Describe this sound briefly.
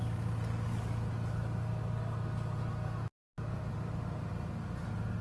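Steady low hum of a fire truck's engine running at idle.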